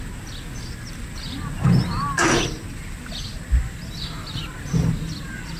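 Small birds chirping on and off in the background. A man sipping a cold drink from a glass mug, with a couple of louder mouth and breath sounds near the middle and a soft knock a little after.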